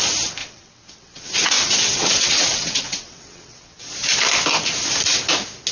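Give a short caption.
Flexible aluminium-foil ducting crinkling and rattling as ferrets scramble through it and shove it across the carpet.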